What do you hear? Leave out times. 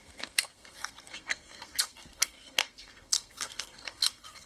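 Close-miked eating of shellfish in sauce: wet mouth clicks, smacking, biting and chewing.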